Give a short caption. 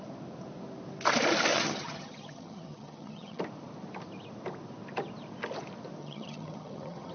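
Quantum Smoke baitcasting reel's drag buzzing as line is pulled off by a hooked northern pike, in two runs.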